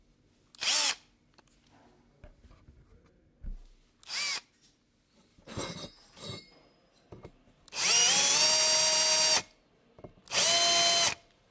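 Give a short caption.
Electric screwdriver motor running in a dozen or so short bursts while finishing holes.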